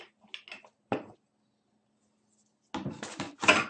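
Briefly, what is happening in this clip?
Hands handling collage materials (paper, board and a wooden roller) on a wooden desk: irregular taps, knocks and paper handling.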